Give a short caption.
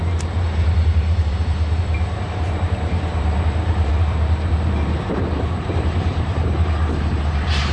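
Diesel freight locomotives running as they approach, with a steady low engine rumble and some wheel noise on the rails.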